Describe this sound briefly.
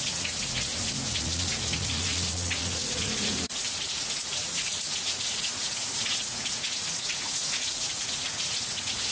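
Steady rain falling on roof tiles: a dense, even patter of many drops.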